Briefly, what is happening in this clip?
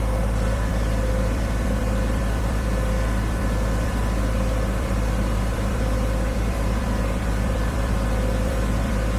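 Kubota BX25D sub-compact tractor's three-cylinder diesel engine running steadily while the tractor pushes snow with a loader-mounted plow.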